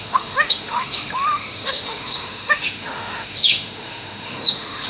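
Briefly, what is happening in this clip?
Pet budgerigar chattering and chirping.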